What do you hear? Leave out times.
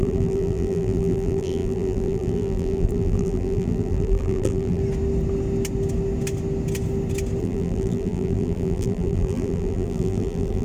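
Jet airliner cabin noise while taxiing: steady engine and air-conditioning rush with a constant low hum.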